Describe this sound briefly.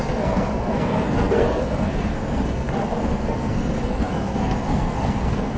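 Steady running noise inside a Z 5600 double-deck electric multiple unit travelling at speed: the rumble of its wheels on the rails and the hum of the moving carriage.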